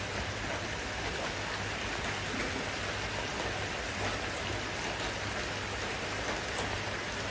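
Steady splashing and bubbling of aquarium water over a low, even hum.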